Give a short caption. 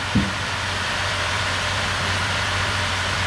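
Steady low engine hum, with wooden knocks of logs being set down on a truck's load.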